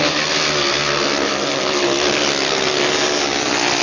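Solo grasstrack racing motorcycles at racing speed, their engines holding a loud, steady note that wavers slightly as the riders work the throttle through a bend.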